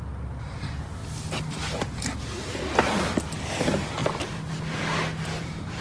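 Rustling and a few light knocks from a hand-held phone being moved close to a car's cloth seat and seatback, over a steady low hum. The sharpest knocks come about three and four seconds in.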